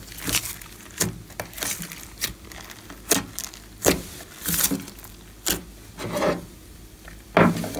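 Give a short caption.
Glossy slime being squished, stretched and kneaded by hand, giving irregular sticky pops and clicks as air pockets burst.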